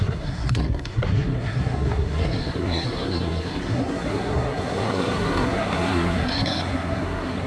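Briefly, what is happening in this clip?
3T Strada road bike riding on pavement, picked up by a handlebar-mounted GoPro: a steady rumble of wind on the microphone and tyre noise.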